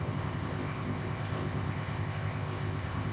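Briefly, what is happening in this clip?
Bathroom ceiling exhaust fan running: a noisy, steady low motor hum over a rush of air, drawing strongly enough to hold a square of toilet paper to its grille.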